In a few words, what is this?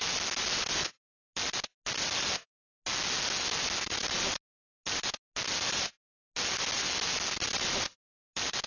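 static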